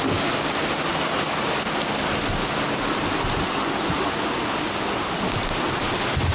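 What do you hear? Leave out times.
Steady rain falling, an even hiss, with a few short knocks and thumps scattered through it.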